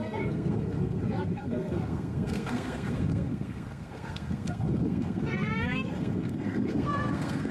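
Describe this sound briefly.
Wind noise on the microphone, a steady low rush, with high-pitched voices calling out now and then over it.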